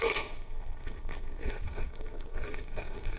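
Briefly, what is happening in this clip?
Hands handling small gift items and their packaging: scattered rustles and clicks.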